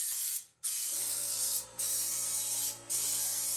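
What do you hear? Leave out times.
Air-driven schutz gun spraying Shake & Shoot bedliner coating.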